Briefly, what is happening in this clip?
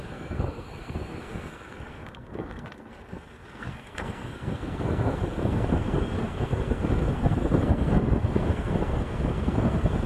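Ibis Mojo HD mountain bike ridden fast on a dirt trail: rushing wind on the microphone with tyres rolling over dirt and the bike rattling.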